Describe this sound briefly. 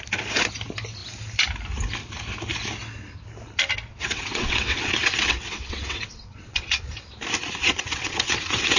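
A folded Centipede sawhorse being handled and pulled from its nylon carry bag: its plastic hubs and steel legs clink and rattle in many short knocks, with the bag rustling.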